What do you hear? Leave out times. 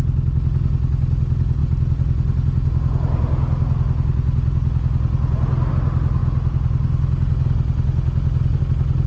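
BMW R nineT's air/oil-cooled boxer twin slowing.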